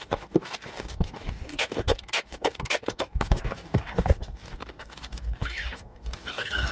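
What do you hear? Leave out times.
Plastic bubble wrap being pulled from a roll and handled for packing laptops: irregular crinkling and rustling, with scattered light knocks.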